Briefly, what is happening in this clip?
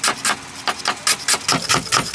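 Chef's knife slicing a lemongrass stalk into thin rounds on a wooden chopping board.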